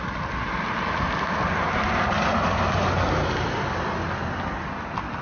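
A road vehicle passing by, its road noise swelling to a peak about halfway through and then fading.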